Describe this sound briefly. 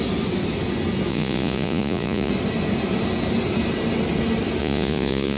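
Steady jet aircraft noise from an airliner on the apron, an even, unchanging rush of sound.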